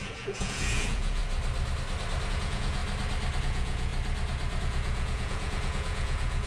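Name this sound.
van engine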